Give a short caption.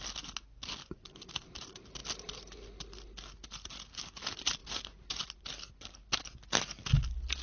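Fingers scratching and tapping a small box held right up against the microphone: a close-miked, dense run of quick crackling clicks and scratches.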